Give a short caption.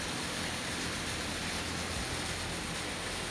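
Steady rushing noise with a low rumble underneath, with no clicks or changes.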